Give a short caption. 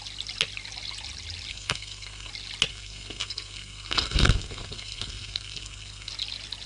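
Small garden water feature trickling and splashing steadily.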